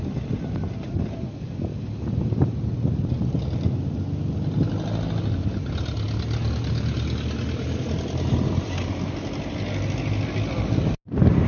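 Škoda Favorit driving along: a steady low engine and tyre rumble, with wind on the microphone that grows louder. The sound cuts out for a moment near the end.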